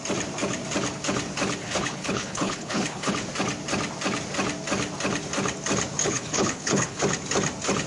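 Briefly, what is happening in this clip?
High-speed punch press with a progressive die stamping metal buttons from strip fed by a roller feeder, running continuously in a rapid, even rhythm of stamping strokes.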